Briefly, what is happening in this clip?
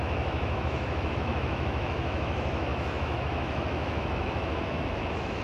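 Steady, loud background din of a busy exhibition hall: a continuous low rumble with a dense wash of noise over it.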